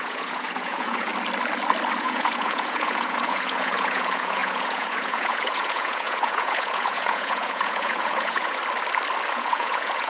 Soundscapes > Urban
Ambient sound of water running in Canal Pedro Velez, in the city of Santa Cruz de la Sierra, Bolivia.